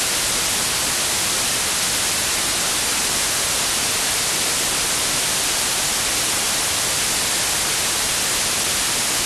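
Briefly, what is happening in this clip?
Loud, steady static hiss like white noise, strongest in the treble, with no change and no other sound in it.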